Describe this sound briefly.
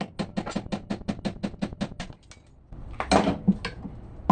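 Steel chisel scraping and chipping at a cheap CDI's hard potting of sand, glass and stone in a bench vise.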